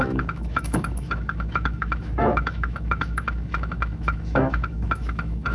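A paintbrush clinking against the inside of a small glass paint bottle as the paint is stirred: quick, irregular light clicks, each with a short glassy ring, over a steady low hum. Two brief pitched sounds come through about halfway and near the end.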